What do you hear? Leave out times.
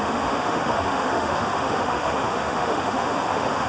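Shallow rocky stream running over stones: a steady rush of water.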